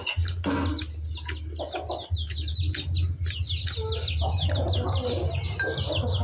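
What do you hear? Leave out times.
Birds chirping rapidly and continuously, with chickens clucking, in the countryside.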